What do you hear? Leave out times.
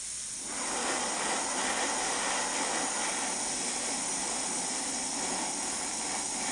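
Gravity-feed airbrush spraying thinned acrylic paint.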